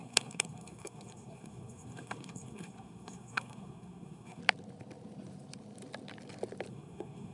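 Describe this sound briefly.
Hands packing dry, crumbly soil around cut-down plastic oil containers sunk in a hole, giving scattered faint ticks and crackles of earth and plastic.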